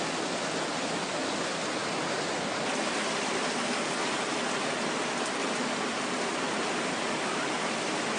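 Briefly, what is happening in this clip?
Steady rush of river rapids and a waterfall.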